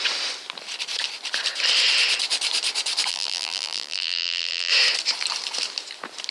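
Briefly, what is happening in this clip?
Coloured pencil scribbling rapidly back and forth on paper while shading in a drawing, a fine scratchy rubbing.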